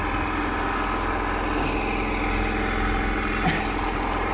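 Engine on the fishing boat running steadily at idle, an even low drone with a faint short click about three and a half seconds in.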